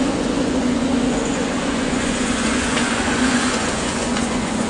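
Irish Rail 8300-class DART electric train pulling away, its steady low hum sinking slightly in pitch and fading slowly. A car engine joins as road traffic starts over the level crossing.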